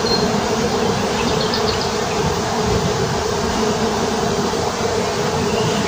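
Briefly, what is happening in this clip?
Many honeybees buzzing at a hive entrance: a steady, even hum of working bees.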